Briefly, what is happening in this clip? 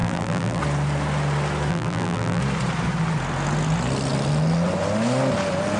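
Porsche 992 GT3 RS naturally aspirated 4.0-litre flat-six running through a Fabspeed Valvetronic cat-back exhaust with aftermarket headers and high-flow cats.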